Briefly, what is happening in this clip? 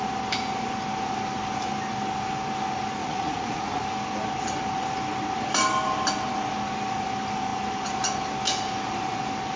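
Scattered sharp metallic clinks of a large wrench working the brass nut of a hydrogen regulator as it is tightened onto a gas cylinder valve.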